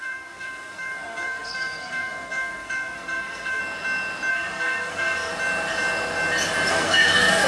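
Railway crossing warning bell ringing at a steady beat of about three strikes a second. In the last two seconds the GO Transit MP40PH-3C diesel locomotive arrives and its rushing wheel and engine noise swells to become the loudest sound.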